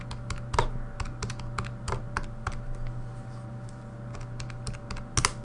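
Keys being tapped in quick, irregular clicks as a numerical calculation is entered, with one louder click near the end. A steady low hum runs underneath.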